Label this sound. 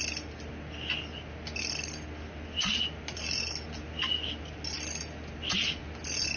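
ratchet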